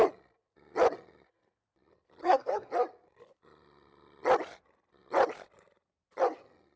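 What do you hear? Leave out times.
Pit bull–type dog barking aggressively.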